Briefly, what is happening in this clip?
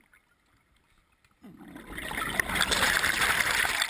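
Scuba diver breathing through a regulator underwater.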